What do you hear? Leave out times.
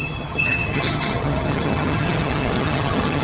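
Volvo B9M city bus heard from inside the passenger saloon.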